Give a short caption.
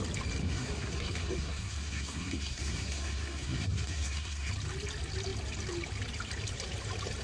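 G-scale garden-railway model steam loco and its wagons running along the track: a steady hiss that grows louder as the train approaches, with many sharp clicks as it passes close by.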